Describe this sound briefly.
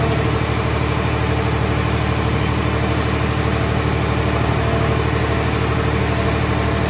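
Mobile car-body baler's engine and hydraulic system running steadily as its grab arm moves a scrap car shell, a constant drone with a few steady whining tones.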